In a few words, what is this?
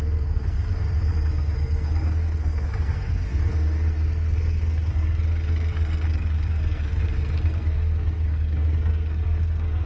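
vehicle engine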